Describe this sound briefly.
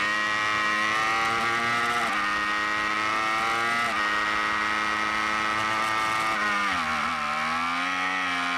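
Yamaha R1 inline-four engine at full racing pace.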